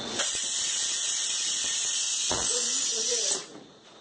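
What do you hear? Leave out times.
Hot-and-cold heel counter moulding machine letting out compressed air.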